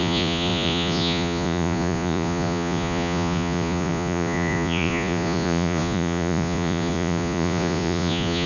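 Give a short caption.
Outdoor forest ambience: a steady high insect drone.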